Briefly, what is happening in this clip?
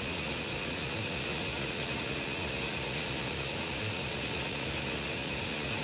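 Front-loading washing machine running with its drum turning: a loud, steady motor hum with a faint pulse and a thin steady whine above it.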